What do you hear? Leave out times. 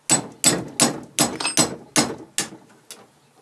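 Hammer striking a steel pin punch set on a chainsaw chain rivet over a vise.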